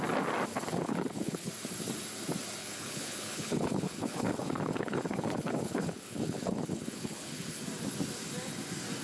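Aircraft engine noise running steadily, with a faint high whine. Voices come and go over it, loudest in the first second and from about four to six seconds in.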